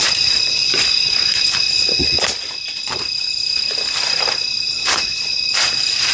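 Night insect chorus, a steady high trilling. Over it come rustling leaves and a few sharp twig cracks as someone pushes through undergrowth.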